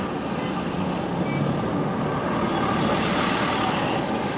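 Road traffic noise from cars and buses, a steady rush of engines and tyres that swells a little about three seconds in.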